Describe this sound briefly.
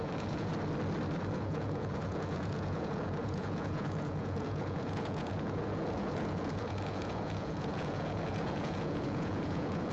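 Engine of a small rail vehicle running steadily as it travels along the track, a constant low drone with rolling noise.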